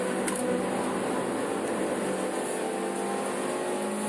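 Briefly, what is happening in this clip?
Suzuki Swift Sport's four-cylinder engine running hard under load, heard inside its stripped, roll-caged cabin over road and wind noise. The engine note falls and rises as the revs change.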